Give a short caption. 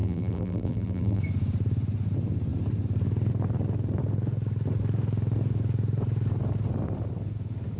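A small off-road vehicle's engine running steadily under way on a dirt road, with a fast, even putter and some rattle, heard from on board.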